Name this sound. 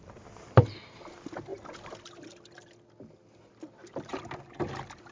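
livewell splashing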